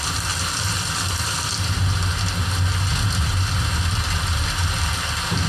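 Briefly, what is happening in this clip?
A rainstorm soundtrack from a Dolby Atmos demo trailer, played through a Denon DHT-S218 soundbar with a Polk Audio MXT12 subwoofer and picked up by a microphone in the room. Steady rain hiss runs throughout. Two sudden thunder cracks come early.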